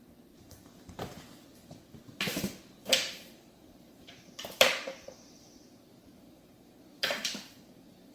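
A kitten batting and pushing an empty cardboard box on a hardwood floor: several short cardboard scrapes and knocks, the loudest about four and a half seconds in.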